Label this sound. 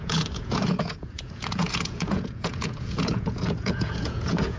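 ice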